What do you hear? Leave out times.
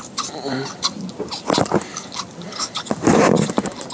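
Scattered small clicks, taps and rustles inside a car cabin.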